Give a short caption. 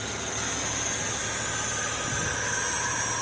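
Cadillac Series 62 V8 engine idling steadily, heard close up from the open engine bay.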